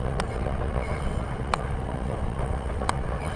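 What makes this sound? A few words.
rumble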